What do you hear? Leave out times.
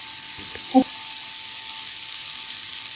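Chicken, onion and tomato sizzling steadily in hot oil in an open pressure cooker pot.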